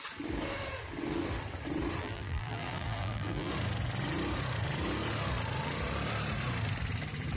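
Italika 150 scooter's single-cylinder engine running with its exhaust freshly bolted back on over a new gasket. No exhaust-leak noise comes through, the sign that the new seal holds.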